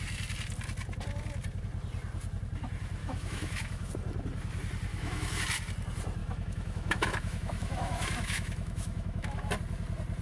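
A small utility vehicle's engine idling steadily. A few short rustles and scrapes come around the middle, as chicken feed is scooped and poured from a plastic bucket.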